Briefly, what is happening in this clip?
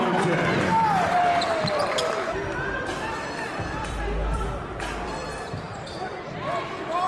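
Live high school basketball game in a gym: a ball bouncing on the hardwood floor, sneakers squeaking, and players and spectators shouting. The sound rises in two louder, busier stretches.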